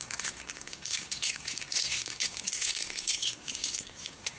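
A Hi-Chew candy wrapper being unwrapped: a dense run of sharp crinkling crackles that thins out near the end.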